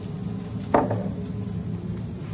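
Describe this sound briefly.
Commercial kitchen sounds: a steady low hum of kitchen equipment under occasional knocks and clatters of stainless steel drawers and utensils.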